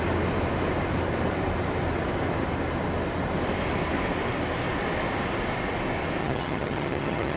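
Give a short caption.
Steady road and engine noise heard from inside a moving vehicle: a continuous rumble and tyre hiss.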